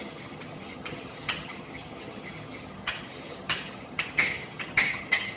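Chalk writing on a chalkboard: a string of short scratches and taps, getting louder and closer together in the second half.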